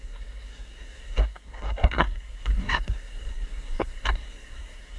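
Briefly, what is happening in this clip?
Whitewater rapids rushing around a kayak, with irregular splashes from paddle strokes and water breaking over the boat.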